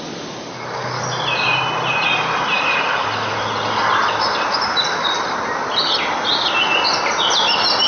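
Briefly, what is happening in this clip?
Wild birds singing in woodland, with several songs of quick repeated trilling notes over a faint steady background hiss.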